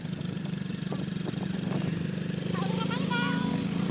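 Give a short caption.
Motorcycle engine of a tricycle running steadily, heard from the sidecar while riding along.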